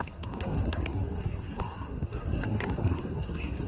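Wind buffeting the microphone with a steady low rumble. Over it come sharp pops of pickleball paddles striking the plastic ball, several times, with some hits fainter than others.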